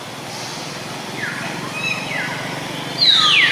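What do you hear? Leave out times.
Birds calling.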